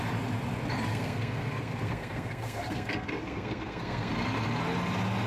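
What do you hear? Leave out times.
Mack R model semi truck's diesel engine running, heard from inside the cab while reversing with a lowboy trailer.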